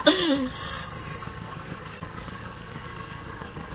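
Small boat engine idling with a steady low hum. A short vocal sound with a falling pitch comes near the start.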